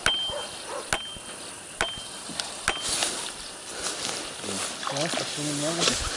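Hammer blows driving a wooden stake into a pond bottom: four strikes a little under a second apart, each with a short ring.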